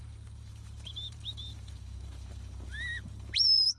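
A sheepdog handler's whistle command to a working border collie: a loud whistle that sweeps sharply up and holds a high note briefly near the end, after a few short, quieter high chirps a little over a second in.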